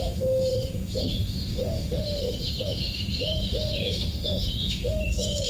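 A dove cooing in a repeated phrase of three coos, a short one, a long one and a short one, about every second and a half. Small birds chirp higher over a steady low rumble.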